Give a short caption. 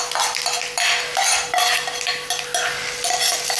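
Sizzling and irregular crackling pops from a hot-oil tempering of dried red chillies and curry leaves, with a wooden spatula stirring in a nonstick pan.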